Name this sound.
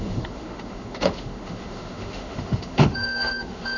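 reverse chime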